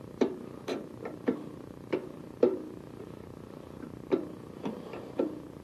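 Scattered, irregular clicks and ticks, about ten, as a 6-32 tap held in a drill press chuck is turned by hand through the pulley and cuts a thread into a metal part.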